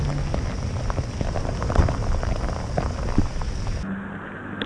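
Rain mixed with hail falling steadily: an even hiss with many light ticks of pellets striking. The hiss thins out about four seconds in.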